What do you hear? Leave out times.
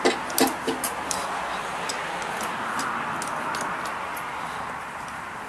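Metal tire-chain links clinking and rattling as they are handled on a snowblower wheel.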